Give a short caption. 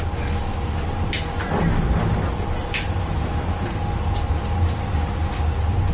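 Cabin sound of an electric trolleybus: a steady low hum and rumble from the electric drive and the road, with a steady whine over it and a few sharp clicks and knocks.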